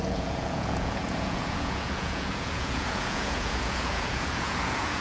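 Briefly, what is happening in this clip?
City street traffic on wet roads: cars passing with tyre hiss on the wet pavement.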